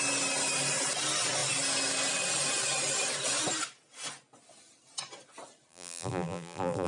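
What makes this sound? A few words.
cordless drill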